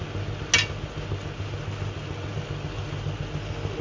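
A metal slotted spoon clinks sharply once against the pan while stirring cooked rice, about a second in. A steady low hum runs underneath.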